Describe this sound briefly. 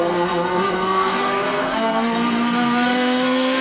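Alfa Romeo race car engine at racing speed.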